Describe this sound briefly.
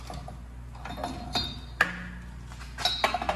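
Ratchet wrench with a deep 15 mm socket clicking in irregular runs, with metal taps and ticks, as it tightens the exhaust ball-flange nuts on a catalytic converter.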